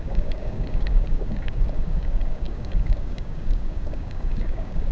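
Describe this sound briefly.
Underwater sound picked up by a GoPro in its waterproof housing while snorkeling over a coral reef.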